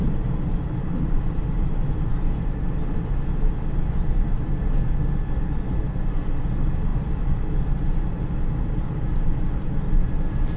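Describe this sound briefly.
Running noise of a KiHa 110 diesel railcar heard from inside the car: its turbocharged Niigata DMF13HZA diesel engine and the wheels on the rails, a steady rumble at speed.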